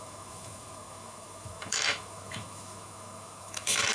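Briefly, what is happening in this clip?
Small plastic Lego pieces being handled and fitted together.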